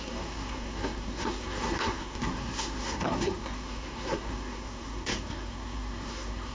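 Scattered light clicks and knocks, several in all, the sharpest about three seconds in, over a faint steady low hum.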